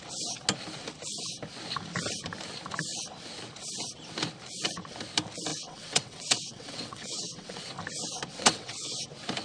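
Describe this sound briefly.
Sewer inspection camera's push cable and reel being worked by hand through the line.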